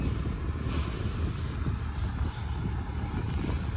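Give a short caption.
Heavy diesel truck engines running steadily.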